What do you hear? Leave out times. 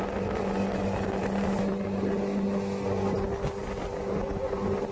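Small tiller outboard motor running at a steady speed, driving a small open boat across the water.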